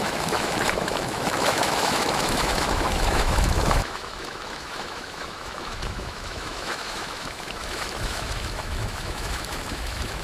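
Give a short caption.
Hot sulphur spring water gushing and bubbling up from a vent, a steady splashing rush.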